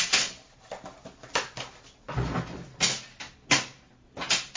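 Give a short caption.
Plastic shrink-wrap being pulled off a metal card tin, crinkling in quick bursts.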